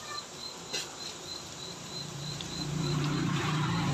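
Pot of water at a rolling boil bubbling, growing louder in the second half as cucumbers go into the water, with a light knock right at the end. A steady high-pitched pulsing chirp runs underneath.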